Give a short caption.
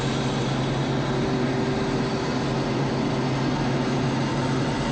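Steady in-flight cockpit noise of the camera aircraft: a constant engine hum mixed with rushing air, unchanging in pitch and level.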